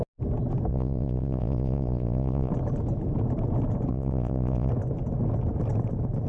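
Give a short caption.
Loud rumbling of a mountain bike riding fast over a dirt forest trail, tyre roar and rattling mixed with wind buffeting the camera's microphone.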